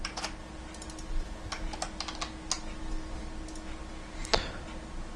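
Typing on a computer keyboard: irregular key clicks, a few at a time, over a faint steady hum.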